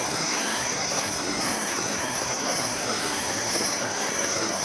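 Steady chorus of crickets and other insects, with a high pulsing trill about twice a second and faint short chirps repeating over it.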